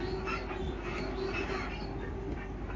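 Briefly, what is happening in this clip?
Class 334 electric multiple unit heard from inside the carriage while running: a steady rumble with a constant hum, and frequent small knocks, clicks and creaks from the suspension and body.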